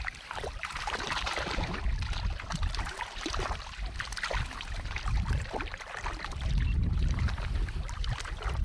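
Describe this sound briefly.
Wind buffeting the microphone over water sloshing around a kayak on choppy sea, with scattered small clicks and knocks of gear being handled.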